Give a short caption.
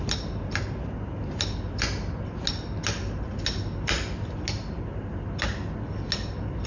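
Manual tufting gun punching yarn into the backing cloth, one stitch per squeeze.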